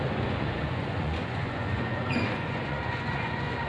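Steady rumble of street traffic, with a brief high tone a little over two seconds in.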